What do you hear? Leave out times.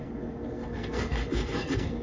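A long knife sawing back and forth through a loaf of soft bread on a wooden cutting board, with scattered sharp knocks as the blade meets the board.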